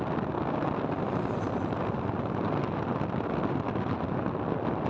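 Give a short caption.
Steady rush of wind over the microphone while riding a motorbike at cruising speed, with the bike's running and road noise underneath.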